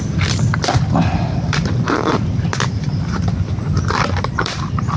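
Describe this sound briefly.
Machete blade chopping and slicing the tough husk sheaths off a large bamboo shoot: a string of sharp, irregular chops and crunches.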